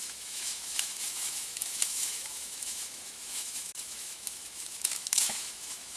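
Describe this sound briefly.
Grass and leafy weeds rustling and tearing as they are pulled up by hand, with a few sharp snaps of stems.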